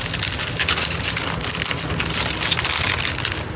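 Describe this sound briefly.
Plastic bubble mailers and clear packaging sleeves being handled: crinkling and rustling, with scattered light taps and clicks as they are laid down and filled.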